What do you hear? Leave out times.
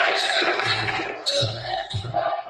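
Basketball dribbled on a hardwood gym floor, a run of short low bounces, with indistinct voices calling out in the gym.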